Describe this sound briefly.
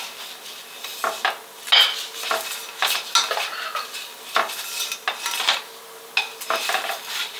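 Plastic slotted spatula knocking and scraping against a stainless steel frying pan and ceramic plates as pancakes are lifted out and set down.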